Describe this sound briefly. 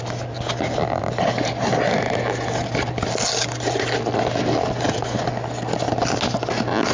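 Fingers picking at and tearing open the wrapping of a cardboard D&D Miniatures booster box.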